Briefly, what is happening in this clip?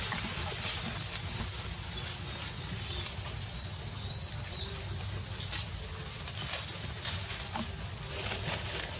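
Steady high-pitched insect chorus, with a few faint clicks.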